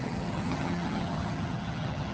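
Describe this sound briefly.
Jet engines of a Boeing 737 airliner coming in to land, heard through wind buffeting the phone microphone.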